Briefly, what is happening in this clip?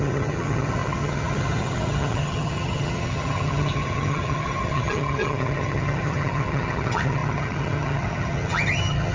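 Heavy trucks' diesel engines running as they drive slowly past.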